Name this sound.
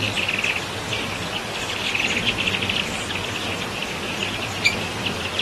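birds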